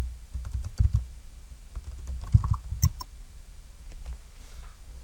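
Typing on a computer keyboard: a quick run of keystrokes for about three seconds, then it stops.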